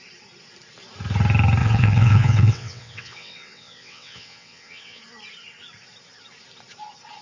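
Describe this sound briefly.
A lioness growling in anger.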